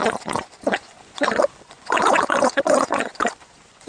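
A cloth duster being turned over and rubbed over the gloss-painted boiler of a miniature steam locomotive, making irregular rustling and rubbing strokes of varying length.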